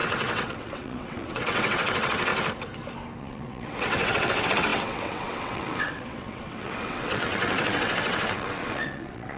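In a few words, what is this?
sewing machine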